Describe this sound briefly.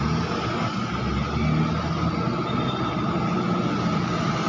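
Diesel engines of a container reach stacker and trucks running, with a steady whine over the engine noise.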